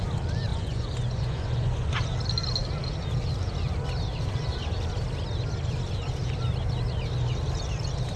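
Many small birds chirping in quick, short calls throughout, over a steady low rumble.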